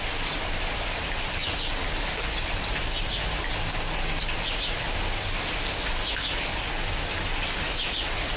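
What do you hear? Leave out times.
Light rain falling steadily, with a bird chirping over it.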